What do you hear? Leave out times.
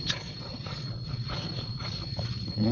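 Eating sounds: fingers working rice on a steel plate and chewing, with scattered small clicks, over a steady high-pitched drone.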